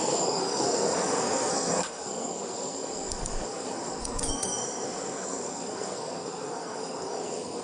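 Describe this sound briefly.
Butane gas torch flame burning with a steady hiss against aluminium energy drink cans.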